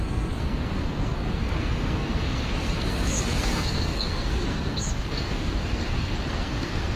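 Steady wind blowing over the microphone, a deep rumbling noise, with a couple of faint, high bird chirps about three and four and a half seconds in.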